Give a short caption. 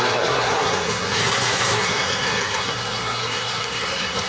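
Amtrak Crescent passenger cars rolling past at speed, a steady rumble with wheels clicking over the rail joints.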